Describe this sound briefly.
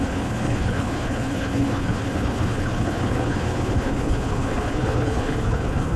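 Denver airport's rubber-tyred automated people-mover train running through its tunnel, heard from on board: a steady rumble with a motor whine that slowly rises in pitch as the train gathers speed.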